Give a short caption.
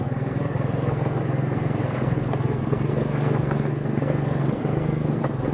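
Small motorcycle engine running steadily under way.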